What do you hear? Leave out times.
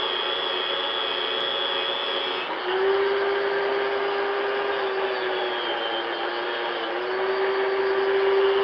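Angle grinder running with a buffing wheel pressed against the lip of an aluminum wheel rim, polishing out gouges: a steady high motor whine over a rubbing hiss.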